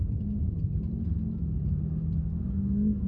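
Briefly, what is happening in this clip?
Off-road race vehicles driving along a dirt course, their engine notes repeatedly climbing and dropping as the throttle is worked.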